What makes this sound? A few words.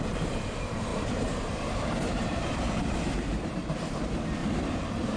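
freight train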